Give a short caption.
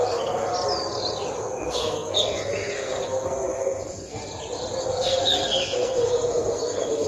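Evening outdoor ambience: birds calling with repeated short falling chirps over a steady high insect trill.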